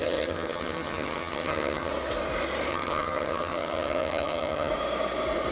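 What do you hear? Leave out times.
Large JOST Big Boy orbital sander running steadily, its 220-grit paper rubbing over a mineral solid-surface panel.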